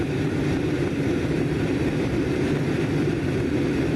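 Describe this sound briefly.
Steady cabin noise of an Airbus A320 airliner in flight, heard from a window seat: a low, even drone of engines and rushing air. It is loud and unchanging throughout.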